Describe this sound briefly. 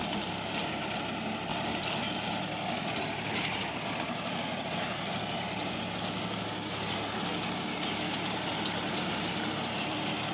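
John Deere 5204 tractor's diesel engine running steadily under load as it pulls a rotavator tilling the soil, with a dense mechanical clatter over the engine note.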